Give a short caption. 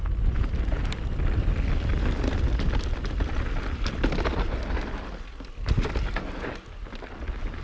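Mountain bike ridden fast down a dirt trail: wind buffeting the chest-mounted action camera's microphone, with a heavy rumble, tyre and trail noise, and frequent sharp clicks and knocks from the bike over bumps and roots.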